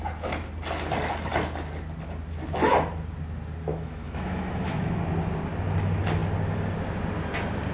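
Keys jingling and a fabric backpack being handled: a quick run of clicks and rustles, the loudest about two and a half seconds in. From about four seconds in comes steadier rustling with a few clicks, over a steady low hum.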